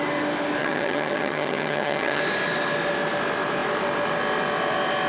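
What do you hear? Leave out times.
Steady running noise of an HDPE pipe extrusion line's machinery: a dense, even din with several whining tones held over it, one of them slowly sinking in pitch.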